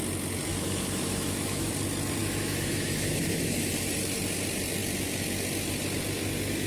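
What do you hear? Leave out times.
Tractor-driven wheat thresher running steadily: the tractor engine's hum together with the threshing machinery and a hiss of chaff.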